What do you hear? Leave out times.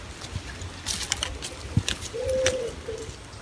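Footsteps crunching and rustling on dry leaf litter.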